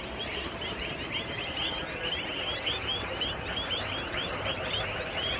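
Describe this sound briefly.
A large crowd of chicks peeping without pause, many short, high, falling cheeps overlapping, over a steady low rumble.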